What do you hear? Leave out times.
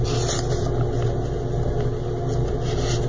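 A Pokémon trading card being slid into a plastic card sleeve: faint, scattered rustles and scrapes of card against plastic over a steady low hum.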